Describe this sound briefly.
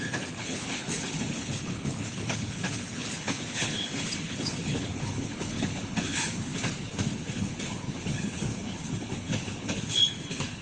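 Train rolling past.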